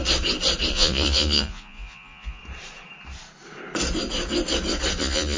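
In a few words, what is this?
wood rasp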